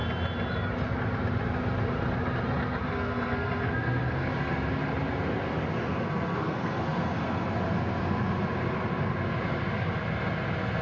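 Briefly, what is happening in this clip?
Heavy diesel earthmoving machines running together: Caterpillar 769 off-highway haul trucks working under load and tipping their dump bodies, with a D7R bulldozer working alongside, as one steady loud engine din.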